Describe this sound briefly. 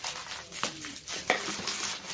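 Thin black plastic bag crinkling and rustling in irregular crackles as it is handled and pulled open.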